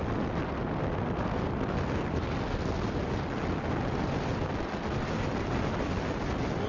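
Steady wind rushing over the microphone of a motorcycle rider's camera at cruising speed, with the motorcycle's running and road noise mixed under it. A wavering pitched sound begins near the end.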